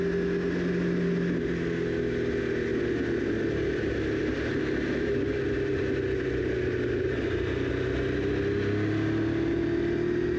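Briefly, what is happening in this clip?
Triumph Daytona 955i's inline three-cylinder engine running at cruising speed, its pitch dipping and rising a few times as the throttle is rolled off and on, over steady wind rush.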